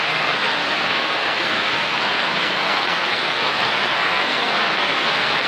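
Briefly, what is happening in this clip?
Heavy cyclone rain falling steadily on the street and roofs, an even hiss with no breaks.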